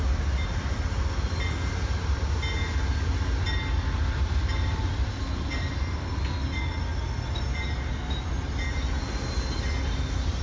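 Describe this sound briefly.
Amtrak passenger train rolling past with a steady heavy low rumble, with faint short high squeals from the wheels coming and going.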